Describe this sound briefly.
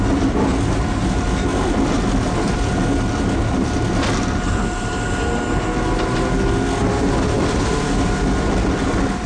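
Tosaden streetcar running with a steady low rumble and a constant hum.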